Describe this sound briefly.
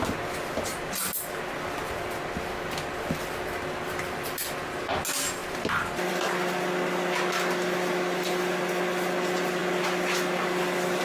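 Scattered metallic clicks and knocks of scissors and tools against a steel work table as candy strips are cut and handled, over a steady hum.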